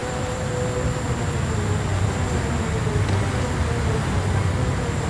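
Jet turbine engine running at high power: a steady, dense rush of exhaust with a thin high whine, its low rumble growing stronger about halfway through.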